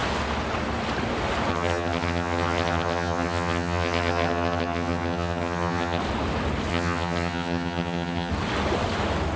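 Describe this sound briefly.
Small wind-driven waves of flood water washing onto a paved shore, with wind buffeting the microphone; a continuous, gently swelling rush.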